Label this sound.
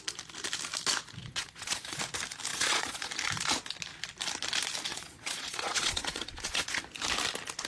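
card pack wrapper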